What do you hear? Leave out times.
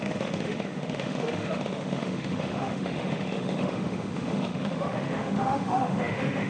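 Rally cars idling steadily, with people talking in the background.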